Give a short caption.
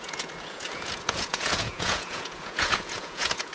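Aluminium foil sheet crinkling and crackling as hands press and shape it around the top of a tripod, in dense irregular spurts.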